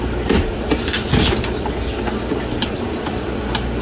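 The lid of a capsule coffee machine being unlocked and opened by hand: two sharp clicks less than a second apart, the first the louder, then a few faint ticks.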